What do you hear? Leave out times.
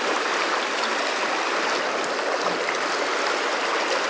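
Firehole River water rushing over a shallow, choppy riffle: a steady, even wash of flowing water.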